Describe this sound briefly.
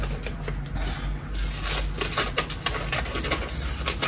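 Scissors cutting paper in many short, irregular snips.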